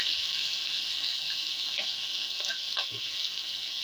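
Chopped onion sizzling in hot oil in a kadhai, the hiss slowly dying down after the onion goes in. A few light knocks as a wooden spatula scrapes the rest of the onion from the bowl.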